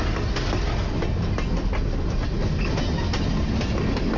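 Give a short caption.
Freight train rolling past at close range, heard from track level: a steady rumble and clatter of steel wheels over the rail.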